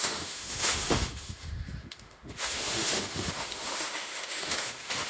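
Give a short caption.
Newspaper rustling and crinkling as hands unwrap and handle bundles of vegetables in a cardboard box.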